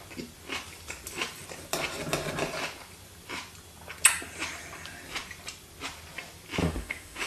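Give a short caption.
A person chewing bites of grilled bell pepper and steak, with a knife and fork scraping and clicking on a plate as the steak is cut.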